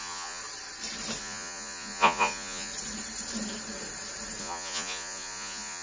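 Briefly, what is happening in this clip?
Kitchen tap running into a stainless steel sink while drinking glasses are rinsed under it, with a few glass knocks and clinks.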